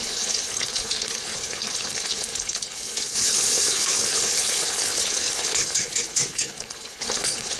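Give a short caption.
Breaded fish pieces sizzling in hot canola oil in a stainless steel pot.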